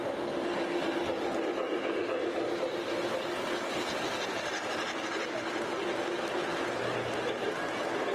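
O gauge model passenger cars rolling past on three-rail track: a steady rumble of wheels with a held humming tone through most of it, over a hall's background chatter.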